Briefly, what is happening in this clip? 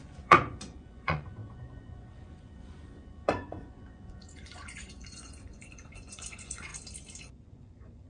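Kitchenware handling: three sharp knocks of utensils or a glass against ceramic pots.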